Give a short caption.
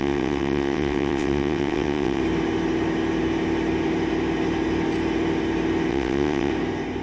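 Steady machine hum with a strong low tone.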